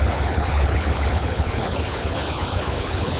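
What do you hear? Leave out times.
Wind buffeting the phone's microphone as a heavy, uneven low rumble, over a steady rushing noise of trucks and cars wading through floodwater.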